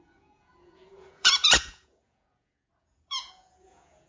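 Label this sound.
conure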